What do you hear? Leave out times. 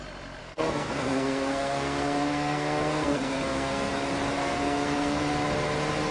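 BMW S1000RR's inline-four engine running on the move.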